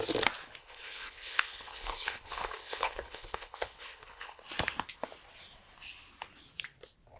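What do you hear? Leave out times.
Thin translucent bio-plastic sleeve around a mechanical keyboard crinkling and crackling as it is gripped and lifted out of a cardboard box.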